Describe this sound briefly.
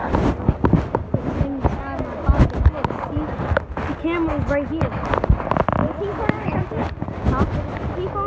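Muffled voices talking, broken by many sharp knocks and rubbing noises from a phone being handled close to its microphone.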